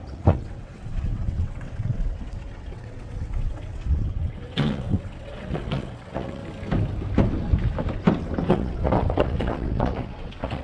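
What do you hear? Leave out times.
Footsteps at a walking pace over a steady low rumble.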